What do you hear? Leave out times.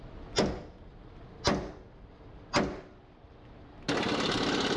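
Sledgehammer striking a handled steel chisel held against a steel truck chassis rail.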